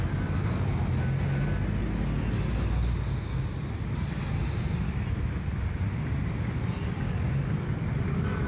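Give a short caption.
Road traffic noise: a steady low rumble of vehicles on a nearby road, with faint voices in the background.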